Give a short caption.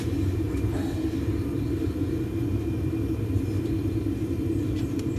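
A steady low mechanical hum at an even level, with scattered light clicks and taps over it.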